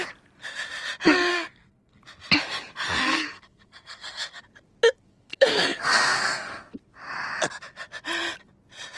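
A voice gasping and panting in a string of short, breathy bursts, with quiet gaps between them and a few sharp clicks about halfway through.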